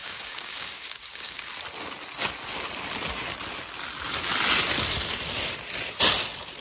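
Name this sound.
plastic bag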